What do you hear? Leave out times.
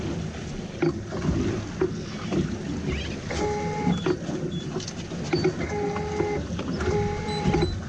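Water slapping against the hull of a drifting fishing boat, with frequent knocks and clicks from the boat and tackle.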